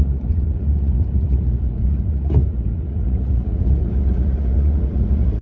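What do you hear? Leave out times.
A car driving along a road: steady low road and engine rumble.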